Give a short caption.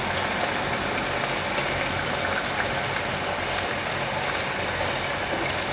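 Potato patties deep-frying in a pot of hot oil: a steady bubbling sizzle.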